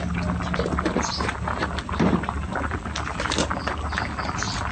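A pot of moringa-pod curry boiling hard, a dense crackle of bubbles popping and spitting. A single louder sharp knock comes about two seconds in.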